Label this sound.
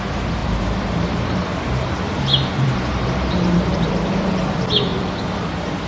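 bird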